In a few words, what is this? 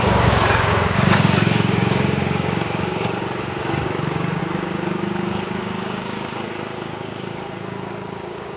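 vehicle engine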